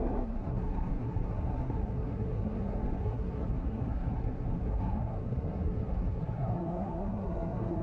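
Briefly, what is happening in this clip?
Honda CBR600RR inline-four through a Hotbodies Stinger slip-on exhaust, under way. Revs rise and drop at upshifts.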